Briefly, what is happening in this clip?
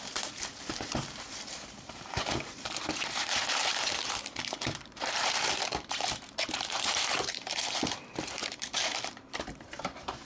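Foil-wrapped trading card packs crinkling and rustling as they are handled and pulled from a hobby box.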